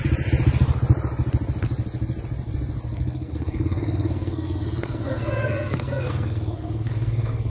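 Motorcycle engine running steadily, a continuous low hum with rapid pulsing.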